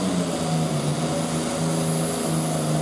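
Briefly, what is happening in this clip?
Light pro class pulling tractor's engine running hard.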